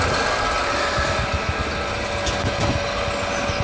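Ignition test-bed motor spinning a Kawasaki KH400 pickup rotor at about 500 rpm, the kickstart speed: a steady low mechanical running with a faint steady whine.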